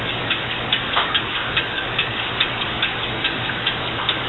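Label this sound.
ticking clock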